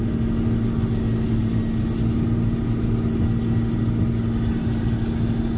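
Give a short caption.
Combine harvester running steadily while harvesting, a constant machine drone with a steady low hum that does not change in pitch or loudness.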